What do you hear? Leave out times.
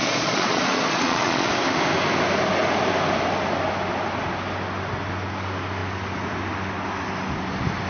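Twin-engine jet airliner on final approach, landing gear down, passing low overhead.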